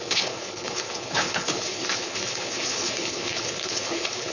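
A few faint scrapes and taps of a metal spatula against a steel wok as egg and fermented pork are tossed and stir-fried, over a faint sizzle.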